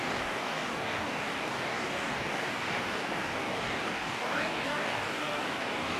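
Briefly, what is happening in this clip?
Rushing white water of the Brooks River rapids, a steady even rush throughout.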